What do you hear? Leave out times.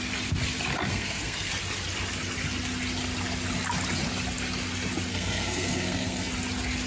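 Water running steadily into a koi fry tank, over a steady low hum, with several sharp clicks or knocks scattered through.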